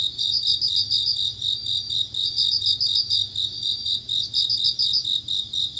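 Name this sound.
cricket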